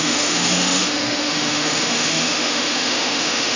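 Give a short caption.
Triumph 1050 three-cylinder motorcycle engine running on a roller dyno.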